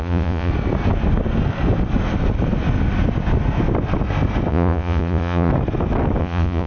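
Steady rush of wind and road noise on the microphone of a motor scooter riding at speed, with no clear engine note above it.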